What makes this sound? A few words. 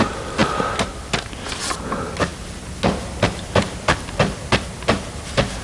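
footsteps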